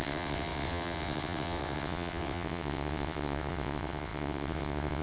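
Steady rumble of road traffic, cars' engines and tyres passing slowly, with no single event standing out.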